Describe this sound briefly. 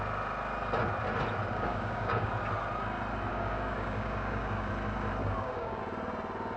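Kellfri towable mini backhoe's engine running steadily under hydraulic load while the bucket works through Himalayan balsam.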